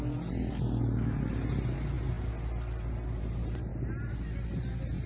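A car engine running steadily with a low hum, with no impacts.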